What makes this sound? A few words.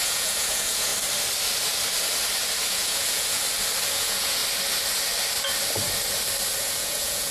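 sizzling griddle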